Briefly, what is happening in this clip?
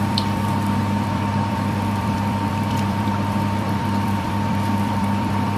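Handesh batter deep-frying in hot oil in an iron kadai, a steady sizzle under a constant mechanical hum.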